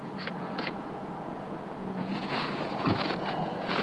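Low, steady hum inside an idling pickup truck's cab, with a few faint ticks and one sharp click or knock about three seconds in.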